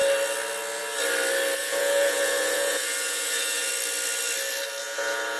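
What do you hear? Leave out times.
Electric scroll saw running and cutting through a strip of wood.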